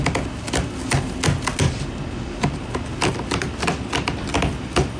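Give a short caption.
A cat's claws scratching the corrugated cardboard of a Necoichi scratcher bowl.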